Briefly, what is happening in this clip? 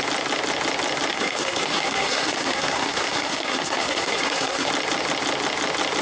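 Stuart Models triple expansion model steam engine running on live steam, a rapid, even mechanical clatter.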